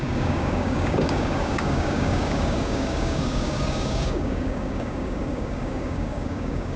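Steady low rumble of vehicle noise inside a moving car running beside an Amtrak passenger train, with two sharp clicks in the first two seconds. The higher hiss drops away suddenly a little past halfway.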